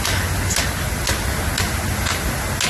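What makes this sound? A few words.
metronome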